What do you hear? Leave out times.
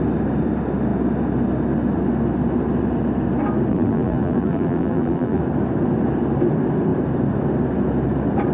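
Komatsu WB146 backhoe's 4.5-litre four-cylinder turbo diesel running steadily while the backhoe boom and bucket are worked.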